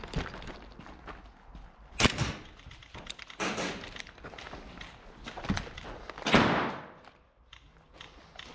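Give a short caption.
Airsoft gunfire during close-quarters play.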